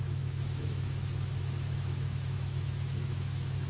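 A steady low-pitched background hum, constant in pitch and level, with no other distinct sounds.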